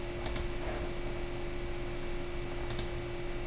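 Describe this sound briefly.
A few scattered computer mouse clicks over a steady low hum and room noise.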